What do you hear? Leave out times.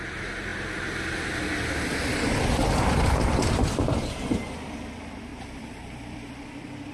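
A van driving past close by.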